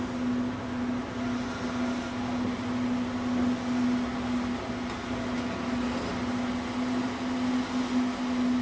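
Car ferry's engines running with a steady low drone and a faint regular pulse as the ferry comes in to the landing ramp.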